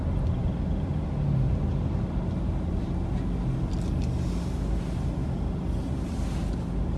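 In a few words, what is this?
car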